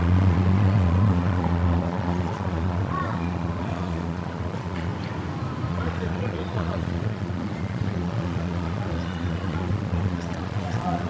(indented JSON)
{
  "title": "Nida, Lithuania - In Front of the Administration",
  "date": "2016-07-26 17:29:00",
  "description": "Recordist: Anita Černá\nDescription: In front of the Municipal Administration building. People talking, cars and bikes passing by. Recorded with ZOOM H2N Handy Recorder.",
  "latitude": "55.30",
  "longitude": "21.01",
  "altitude": "2",
  "timezone": "Europe/Vilnius"
}